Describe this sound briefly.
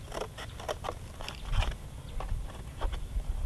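Scissors cutting through cardboard: an irregular run of crunching snips and scraping, with sharper clicks now and then.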